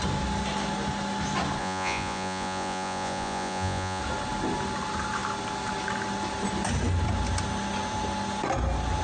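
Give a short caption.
Plastic injection moulding machine cycling a 16-cavity urine cup mould.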